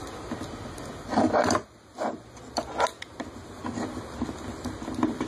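A plastic action figure being handled and set down on a wooden tabletop: a knock-and-clatter about one and a half seconds in, then scattered small clicks and rubbing as the figure is positioned.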